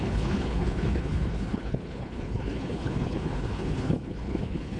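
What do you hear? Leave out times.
Double-stack intermodal freight cars rolling past at a steady pace: a continuous rumble of steel wheels on rail, with a scatter of clicks and clunks as wheelsets pass over the track.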